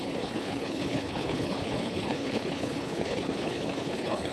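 Kawasaki Versys-X 300's parallel-twin engine running steadily at highway cruising speed, a constant engine note under even wind and road noise.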